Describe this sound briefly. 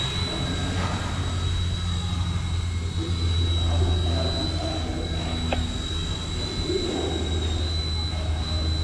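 Eachine E129 micro RC helicopter in flight: a steady high-pitched motor whine over a low rotor hum.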